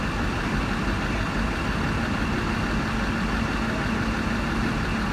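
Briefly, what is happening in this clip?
Diesel engine of a heritage rail motor idling while the railcar stands still: a steady hum with one held low tone and no change in speed.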